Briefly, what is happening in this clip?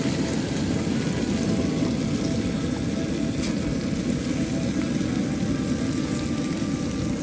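Burger patties sizzling on a pellet grill's grate as they are flipped with a spatula.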